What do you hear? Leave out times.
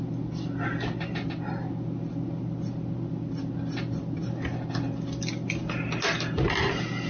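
Mechanical pencil scratching faintly on paper as short lines are drawn, over a low steady hum.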